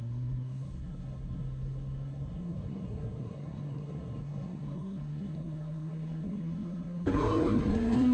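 Porsche 911 Turbo's twin-turbo flat-six heard from inside the cabin, droning with a slowly rising pitch under light throttle, then about seven seconds in suddenly much louder as the car is put under hard acceleration, the pitch climbing with a brief dip near the end.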